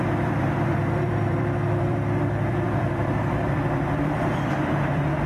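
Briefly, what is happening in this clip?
Diesel railcar's engine running under power, heard from inside the car, its note climbing slowly as the train gathers speed, over a steady rumble of wheels on rail.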